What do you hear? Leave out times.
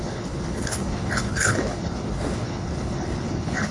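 Crunching and chewing a spicy rolled tortilla chip.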